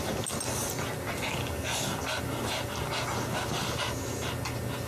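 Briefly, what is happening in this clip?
Dogs panting in short, irregular breaths as they play-wrestle.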